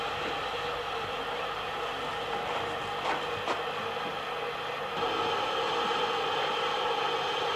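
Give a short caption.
A steady machine hum made up of several fixed tones, with a few faint clicks.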